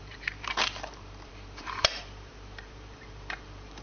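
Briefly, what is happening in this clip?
Scattered clicks and rattles of K'nex plastic parts as the model garbage truck's side-loader arm is worked.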